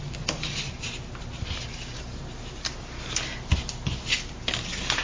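Cardstock and double-sided adhesive tape being handled: scattered crisp rustles and light ticks as strips of tape are laid along the tabs of a paper box and pressed down, busier in the second half.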